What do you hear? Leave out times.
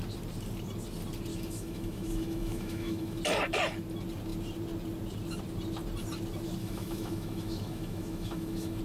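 Airbus A330 cabin noise while taxiing: a steady hum from the engines at low power.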